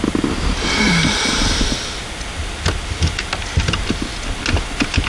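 Plastic center-console trim being handled and worked back into place around the shifter: a brief rubbing sound about a second in, then a run of light, sharp clicks and taps.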